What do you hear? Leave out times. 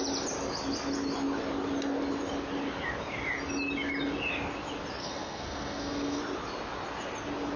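Common kingfisher calls picked up inside the nest burrow.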